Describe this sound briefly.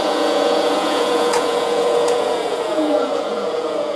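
Surface grinder running with a steady hum.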